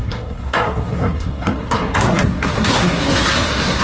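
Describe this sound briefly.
Longhorn cattle's hooves knocking on a livestock trailer's floor and ramp, with the trailer's metal rattling, as the animals step out to unload.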